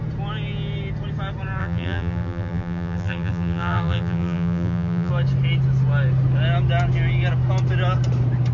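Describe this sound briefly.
Ford 6.0 Powerstroke turbo-diesel V8 pulling hard in fourth gear, heard from inside the cab, with a rising rush and hiss as the revs climb while the worn-out clutch slips.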